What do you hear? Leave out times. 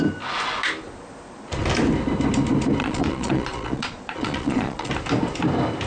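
3D-printed robot arm's joint motors and gearing driving the arm in short, irregular jogging moves.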